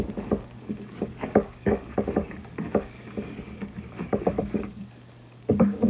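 Wired fabric ribbon rustling and crinkling as fingers pull and shape the loops of a bow, heard as a run of short scratchy handling sounds that stops about four and a half seconds in. A brief louder burst of handling noise follows about five and a half seconds in, over a faint steady low hum.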